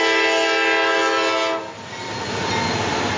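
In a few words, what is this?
freight train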